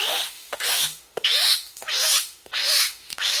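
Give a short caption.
A person making short, hissy mouth noises to lure a cat.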